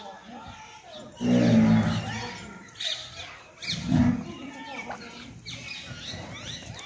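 Cattle giving a low call twice: a longer steady one about one and a half seconds in and a shorter one near the middle. Small birds chirp throughout.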